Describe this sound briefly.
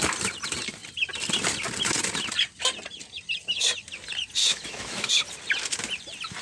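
Irregular rustling, scraping and sharp knocks of a handheld phone being moved around.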